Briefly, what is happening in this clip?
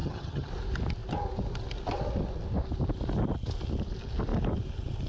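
Gravel bike on 38mm WTB Riddler tyres riding over a rough trail: wind buffeting the action-camera microphone, tyre rumble, and frequent sharp rattles and knocks from the bike.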